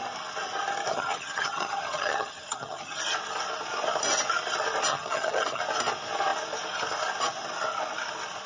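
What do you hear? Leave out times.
A metal spoon stirring melting sugar and water in a stainless steel saucepan on the hob, with a steady scraping and a few sharp clinks of the spoon against the pan.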